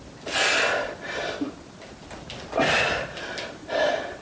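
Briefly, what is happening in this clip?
A woman breathing hard from exertion.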